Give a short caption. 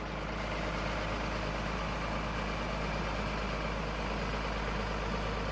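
Heavy vehicle engine running steadily, with a constant low rumble under a dense, even mechanical noise.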